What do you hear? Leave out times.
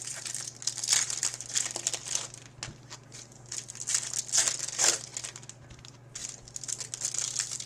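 Plastic trading-card pack wrappers crinkling and a stack of cards being handled, in irregular bursts of rustling. A steady low hum runs underneath.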